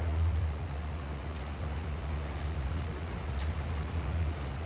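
Dragon boat paddles dipping into the water together about once a second, over a steady low rumble.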